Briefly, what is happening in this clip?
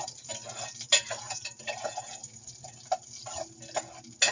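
Chickens clucking and calling.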